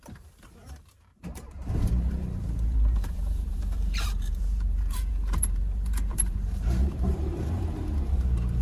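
A Tofaş car's engine with a loud aftermarket Konya-style exhaust starts about a second in and keeps running, heard from inside the cabin. Its pitch wavers up and down in the second half as the engine is revved, with a few light clicks in between.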